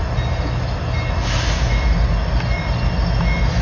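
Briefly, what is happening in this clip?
CSX freight diesel locomotives running close by with a steady low rumble, while a loaded autorack train slows to a stop with high wheel and brake squeal.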